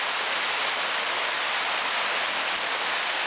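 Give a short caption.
Hailstorm pelting down hard: a dense, steady hiss of hailstones striking lawns, pavement and roofs, without let-up.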